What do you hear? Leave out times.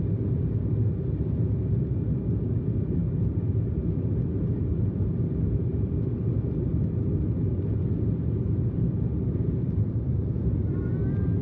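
Airliner cabin noise during the climb after take-off: jet engines and airflow making a steady deep roar, with a faint steady whine above it.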